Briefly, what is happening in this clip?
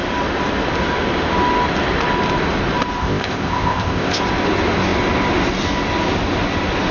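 Diesel locomotives of a freight train approaching, their engine rumble growing steadily louder. A faint steady high tone sounds through it.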